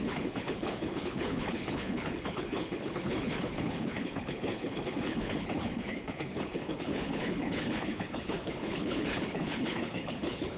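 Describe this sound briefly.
Freight train's container flat wagons rolling steadily past, wheels clattering over the rail joints in a continuous run of clicks.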